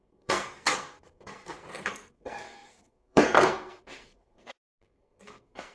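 Metal clanks, knocks and scrapes of kitchen handling: a small saucepan knocked about while gripped in locking pliers, then the pliers set down on the countertop about three and a half seconds in, the loudest clank.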